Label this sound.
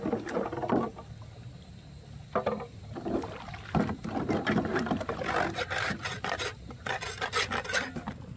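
scraping tool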